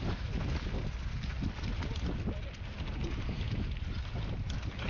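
Wind buffeting the microphone of a mountain bike riding down a rough dirt single track, with small rattling knocks from the bike throughout.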